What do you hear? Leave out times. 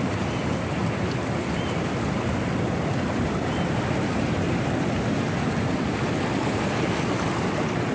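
Sea surf breaking and washing over shoreline rocks in a steady rush.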